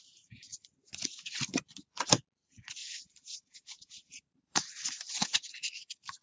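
Pokémon trading cards being handled and slid against one another as a fresh pack is sorted through: a series of faint, short rustling and flicking sounds in two bursts with quiet gaps between.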